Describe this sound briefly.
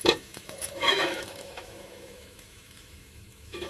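A metal spatula scrapes and clicks against a hot nonstick tawa as a crisp ragi dosa is lifted and turned, with a faint sizzle underneath.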